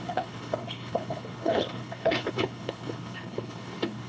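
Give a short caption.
Wire-mesh live trap holding a ground squirrel being handled: scattered light clicks and rattles.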